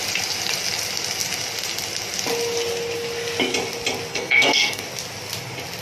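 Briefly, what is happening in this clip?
Semolina-coated prawns deep-frying in hot oil in a wok: a steady sizzle with small crackles as a spoon stirs and lifts them out.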